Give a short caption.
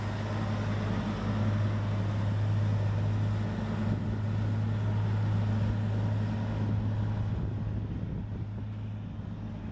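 Caterpillar 3406 six-cylinder diesel engine of a Steiger Panther III 4WD tractor running under way, a steady low engine note.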